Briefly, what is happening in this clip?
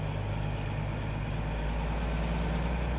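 Straight-piped Caterpillar 3406 inline-six diesel of a Kenworth W900, heard inside the cab as the truck pulls away.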